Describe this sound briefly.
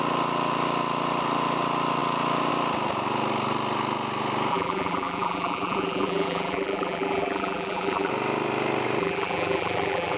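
A 3.75 hp Briggs and Stratton vertical-shaft engine on an MTD rototiller running steadily.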